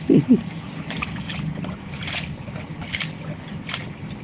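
A short vocal sound from a child, then faint scrapes and taps as a large plastic basin is tipped and rolled on wet concrete, over a low steady hum.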